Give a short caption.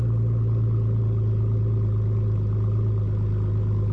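2014 Ford Taurus SHO's twin-turbo V6 idling on a cold start through a custom X-pipe exhaust, with a higher-pitched tone.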